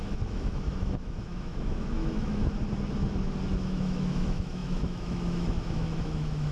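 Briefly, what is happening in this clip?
In-cabin sound of a 2011 Honda Civic Si at speed: its 2.0-litre four-cylinder engine runs at high revs under loud, rushing road and wind noise.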